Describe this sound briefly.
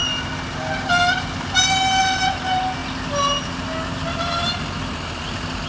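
Crawler crane's diesel engine running steadily while it holds a concrete bridge beam in the air.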